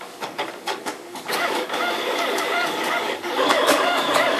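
A few keyboard clicks, then about one and a half seconds in the 3D printer's standard stepper motors start moving, their tones warbling up and down in pitch as the axes travel. This is the usual stepper noise of conventional current control, the mode before the silent stealthChop is switched on.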